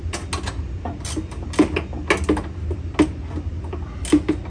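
Irregular metal clicks and taps of hand tools on a steel mower deck as a bolt is tightened, several in quick clusters, a few of them sharper.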